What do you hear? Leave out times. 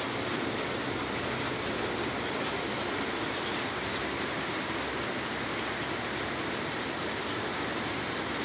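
Hailstorm: hailstones striking roofs and ground in a dense, steady rattle of countless small impacts.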